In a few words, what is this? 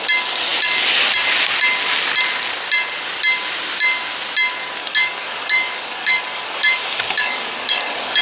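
crossing bell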